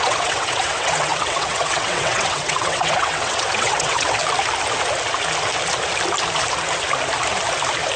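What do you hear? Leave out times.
Steady running water, like a flowing stream, with an even rushing and trickling texture that does not change.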